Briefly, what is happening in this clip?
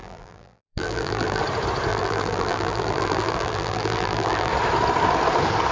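Aster gauge 1 live steam model of a Bavarian S 2/6 running on garden-railway track, its wheels rolling on the rails with the exhaust steam.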